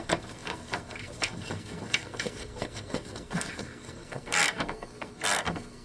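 A hand ratchet clicking in short, irregular strokes as the hose clamp on the lower radiator hose is tightened, with a few louder rasping strokes near the end.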